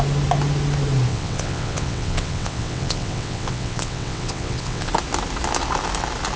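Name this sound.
canvas handling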